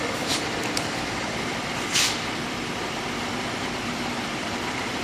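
Front-loading washing machine draining: a steady drain-pump hum with faint steady tones, ahead of the spin. A few light clicks, the strongest about one and a half seconds in.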